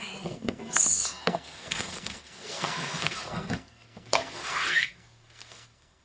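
A ribbon being untied and pulled off a large cardboard box, sliding and rubbing against the cardboard as the box is handled, with a short rising scrape about four seconds in.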